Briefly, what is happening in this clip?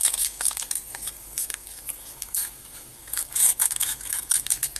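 Plastic candy wrappers being crinkled, peeled and torn open by hand: the clear wrapper of a lollipop and the foil pack of a chocolate wafer bar. The rustling comes in several crisp spells, with quieter handling clicks in between.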